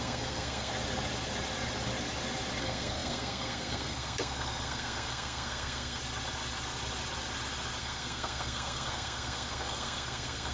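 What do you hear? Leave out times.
Metal lathe running steadily while taking cuts, its motor and gearing giving an even hum.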